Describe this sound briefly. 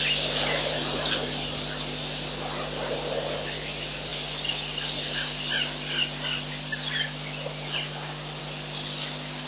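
Bushveld ambience.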